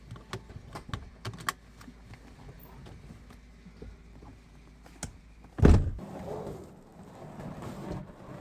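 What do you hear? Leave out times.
Scattered clicks and knocks of handling inside a car.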